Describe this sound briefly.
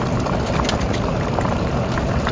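Pots of vegetable soup simmering on a gas stove: faint, steady bubbling with small scattered pops.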